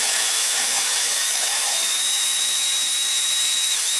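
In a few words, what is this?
power wrench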